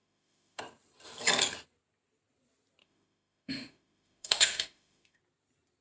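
A spoon scraping yogurt out of a terracotta bowl, twice, about half a second in and again about three and a half seconds in.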